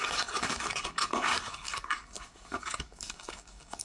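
Folded paper owner's manual being handled and unfolded, rustling and crinkling, with one sharp tap a little over a second in.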